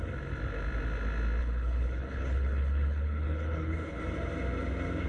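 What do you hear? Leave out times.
Triumph Dolomite Sprint's 2.0-litre slant-four engine heard from inside the car's cabin, running steadily while the car drives slowly. The deep drone rises and falls a little in pitch.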